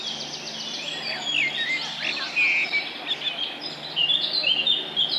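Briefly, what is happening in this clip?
Dense chorus of many songbirds singing and chirping at once, with a faint steady low hum underneath.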